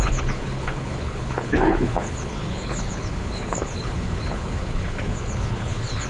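Small birds chirping in short, high, falling notes, repeated again and again, over a steady low hum. There is a single knock about two seconds in.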